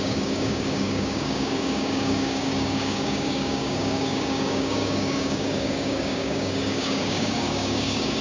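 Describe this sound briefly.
Steady mechanical hum with a constant drone running without a break, and a few faint clicks over it.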